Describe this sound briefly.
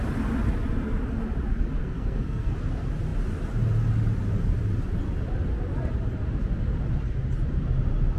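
Busy city street ambience: a steady rumble of road traffic.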